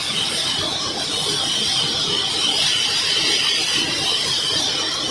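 Sawmill band saw running: a steady high hiss that holds at one level throughout.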